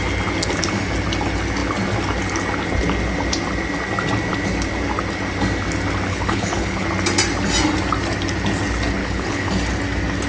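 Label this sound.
simmering curry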